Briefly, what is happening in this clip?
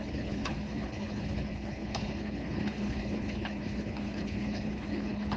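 Diesel engines of combine harvesters running steadily while the machines stand still, a constant low hum with a few short clicks.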